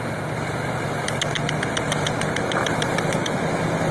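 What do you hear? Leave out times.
Car engine idling steadily, a low even hum.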